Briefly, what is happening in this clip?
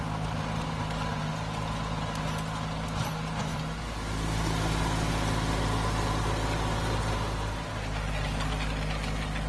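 Compact Iseki tractor's engine running steadily while driving a rotary tiller through soil. The engine note shifts a couple of times, with a few sharp clicks.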